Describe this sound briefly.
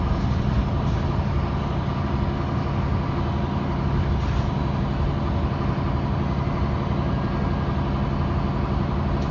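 MAN NL323F city bus heard from inside the cabin.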